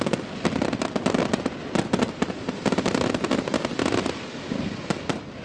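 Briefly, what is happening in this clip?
Aerial fireworks display.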